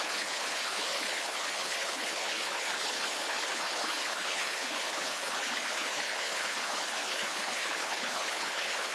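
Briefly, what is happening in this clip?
Small waterfall pouring in two falls off a flat rock ledge into a rocky stream: a steady, unbroken rush of falling and splashing water.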